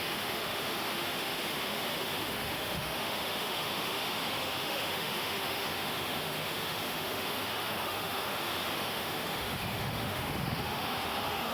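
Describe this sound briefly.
Steady rushing outdoor noise with no clear single source.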